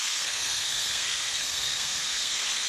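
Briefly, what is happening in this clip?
Angle grinder with a thin cut-off wheel cutting steel clamped in a bench vise.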